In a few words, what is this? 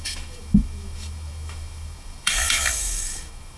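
electric motor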